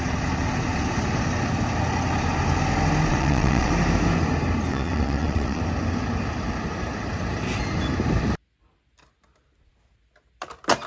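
Diesel engine of a semi-truck pulling a curtainsider trailer, running steadily as the rig drives slowly away. The engine noise cuts off abruptly about eight and a half seconds in, and a few light clicks of a toy being handled follow near the end.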